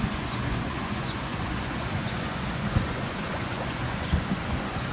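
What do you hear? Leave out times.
Steady wash of rain and running stream water, with scattered light taps of raindrops.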